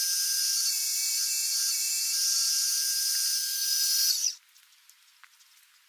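A Bernardo wood lathe running with a walnut vase blank spinning on it: a steady high-pitched whine and hiss. It cuts off abruptly about four seconds in, leaving near silence.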